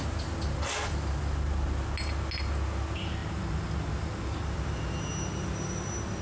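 Parts of a dismantled Hitachi electric screwdriver drill handled and set down on the workbench: a sharp knock just after the start, another about half a second in, then two light metallic clinks, over a steady low hum.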